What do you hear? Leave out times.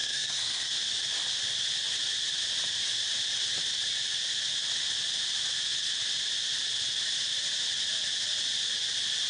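Steady insect chorus in the trees, a continuous high-pitched drone that holds at an even level throughout.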